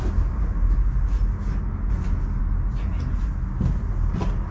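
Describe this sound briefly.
Footsteps scuffing and crunching on a stony, debris-strewn rock floor, irregular light knocks over a steady low rumble on the microphone.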